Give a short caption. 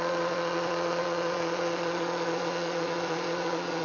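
Massey Ferguson 265 tractor's three-cylinder diesel engine running at steady working revs while driving the mounted Taral 400 sprayer during spraying.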